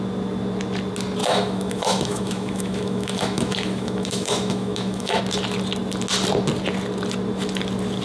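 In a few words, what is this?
slime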